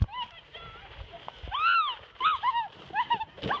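High-pitched squeals, each rising and falling in pitch, from people on a snowy sledding hill as a sledder goes down and crashes, with a sharp knock about a quarter second in and a shouted name near the end.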